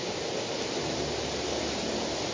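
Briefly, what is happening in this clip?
Water cascading over the rim of a large fountain, a steady rushing hiss.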